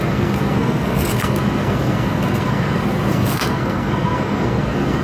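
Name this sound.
packaging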